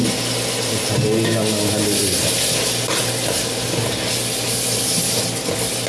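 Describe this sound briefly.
Chicken pieces sizzling as they fry in a large aluminium pot, with a metal spoon stirring them and knocking sharply against the pot a few times.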